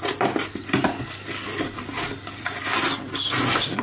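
Cardboard packaging being handled: rustling and scraping of cardboard, with sharp knocks about half a second and a second in.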